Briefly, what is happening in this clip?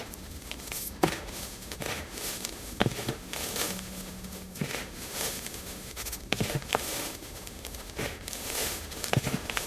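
Dyed gym chalk being squeezed and crumbled between bare hands: soft crunching and crumbling of powdery chalk, broken by irregular sharp crackles.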